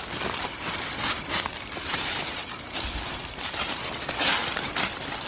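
Footsteps crunching irregularly through dry leaves and pine needles.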